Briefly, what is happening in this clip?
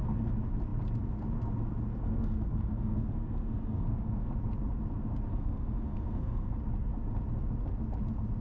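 Steady road noise of a car driving at freeway speed: a continuous low rumble of tyres and engine with a faint steady hum.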